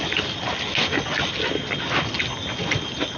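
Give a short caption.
A man chewing and lip-smacking as he eats rice and noodles by hand.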